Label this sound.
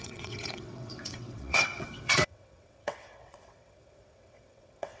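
pouring liquid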